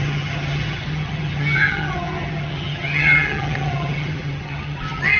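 A kitten meowing three times, high thin meows that slide down in pitch, the last two louder than the first.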